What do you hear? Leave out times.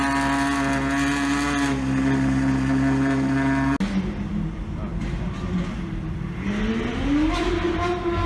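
Ferrari 812's V12 idling steadily.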